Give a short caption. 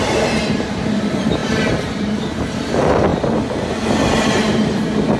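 BNSF double-stack intermodal freight train passing close by at speed.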